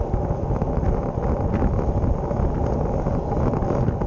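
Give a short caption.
Wind rushing over the microphone of a handlebar-mounted camera on a moving road bike, mixed with tyre and road noise, a steady loud rumble.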